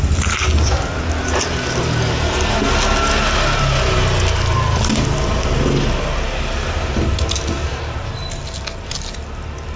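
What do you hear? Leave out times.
Steady low rumble under scattered clicks and knocks from a knife and raw pork being handled while a leg joint is deboned.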